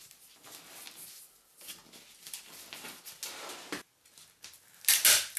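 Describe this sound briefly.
Woven fiberglass roving being handled and wrapped around a foam frame.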